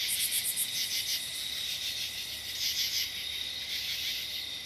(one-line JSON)
{"title": "Serpentine Trail, Owings Mills, MD, USA - Serpentine Trail", "date": "2019-09-09 10:03:00", "description": "An orchestra of crickets and cicadas play out in the night, an hour northwest from Baltimore.", "latitude": "39.41", "longitude": "-76.84", "altitude": "185", "timezone": "America/New_York"}